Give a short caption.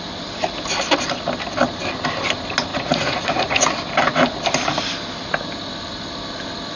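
Scattered clicks and knocks of tools and a circuit board being handled while old capacitors are changed, over a steady faint hiss.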